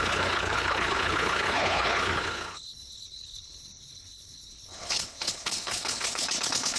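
A small motor running steadily, dropping away about two and a half seconds in. About two seconds later a rapid run of sharp knocks starts, about six a second.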